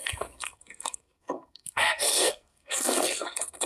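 Close-miked wet chewing and mouth sounds of a person eating, with scattered small clicks and two louder, longer hissing sounds about two and three seconds in.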